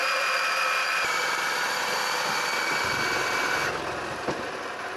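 Small brushed electric motor spinning a pair of KFC paper bucket rotors on a carbon rod, a steady high whine whose pitch steps down slightly about a second in. The whine cuts off about four seconds in, leaving a fainter noise and a click.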